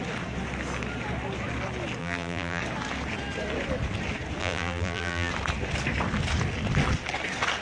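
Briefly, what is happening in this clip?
Footsteps crunching on a gravel and dirt lot as a group walks, with indistinct voices chattering in the background and a low steady rumble underneath.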